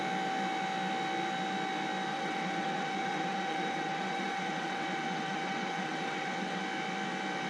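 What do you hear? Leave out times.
Powered tube bender running with a steady motor hum and whine as it bends a steel tube to 93 degrees.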